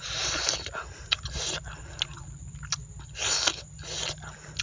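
Close-up chewing of a handful of rice eaten by hand: irregular wet bursts of mouth noise with short sharp clicks between them.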